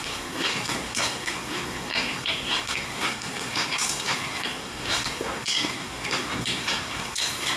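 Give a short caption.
Close-up biting and chewing of a toasted wheat-bread sub sandwich, the crunchy crust crackling in repeated bursts between quieter chewing.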